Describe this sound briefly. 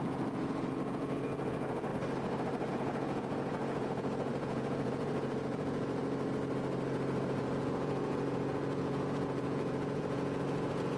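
Robinson R44 helicopter's rotor and six-cylinder Lycoming piston engine heard from inside the cabin in flight: a steady drone with a strong low hum.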